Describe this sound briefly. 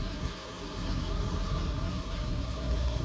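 Pilot boat's engines running at speed with a steady drone, over the rush of water and spray along the hull.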